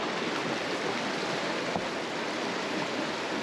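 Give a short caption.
Steady rushing of a fast creek.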